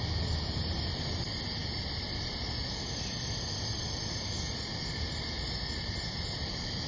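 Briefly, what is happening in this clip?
Steady hiss of night-time background noise.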